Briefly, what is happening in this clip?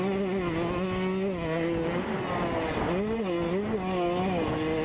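2003 Yamaha YZ125's two-stroke single-cylinder engine being ridden hard, its pitch constantly rising and falling with throttle and gear changes.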